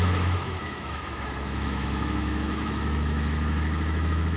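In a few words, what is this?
truck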